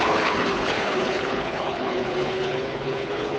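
A field of late model stock cars racing at speed, their V8 engines droning steadily together as the pack passes down the straightaway and into the turn.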